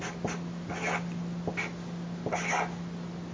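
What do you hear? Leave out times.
Marker writing on a board in short, irregular scratching strokes, over a steady low hum.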